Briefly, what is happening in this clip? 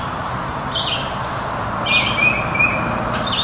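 Songbirds chirping.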